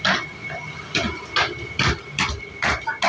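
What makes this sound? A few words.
bicycle repair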